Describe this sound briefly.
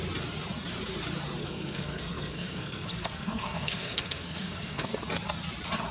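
Outdoor ambience: a steady high-pitched insect drone over a low rumble, with a few sharp clicks.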